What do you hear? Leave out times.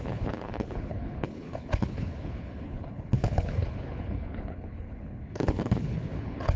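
Aerial firework shells bursting in quick, irregular succession: sharp bangs over a continuous crackle and rumble.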